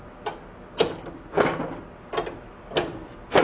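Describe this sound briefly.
Ratchet wrench clicking in short, uneven strokes as it turns the forcing screw of a gear puller, working a rust-seized, heated pulley off a snowblower engine's shaft. Dozens of sharp clicks and knocks.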